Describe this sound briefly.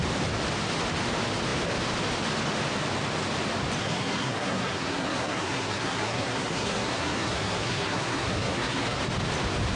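A steady, even rushing noise with no pitch.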